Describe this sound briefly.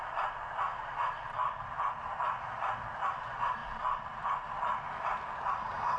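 Model railway train running along the track.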